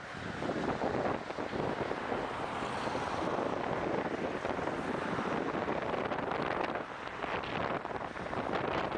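Freight train of covered grain hopper cars rolling slowly past on the rails, with strong wind buffeting the microphone.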